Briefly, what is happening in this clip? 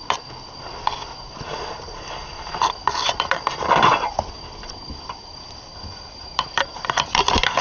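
A tree climber's hands, clothes and gear scraping and knocking against tree bark and vines.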